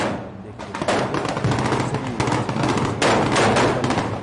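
Rapid small-arms gunfire: many sharp shots in quick, irregular succession, with a steady low hum underneath.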